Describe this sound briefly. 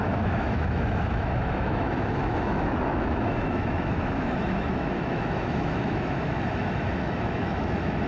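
A jet airliner's engines running loud and steady.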